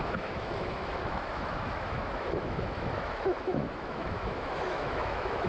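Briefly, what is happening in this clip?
River water flowing and splashing around an inflatable boat, with wind buffeting the microphone.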